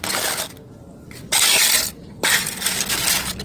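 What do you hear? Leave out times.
Cats chewing and crunching chicken pieces, with many quick wet clicks of eating and the crinkle of aluminium foil trays.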